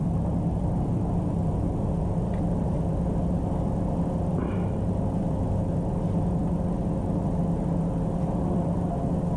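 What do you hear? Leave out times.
An electric motor-driven machine running steadily with a constant low hum and a faint steady tone above it.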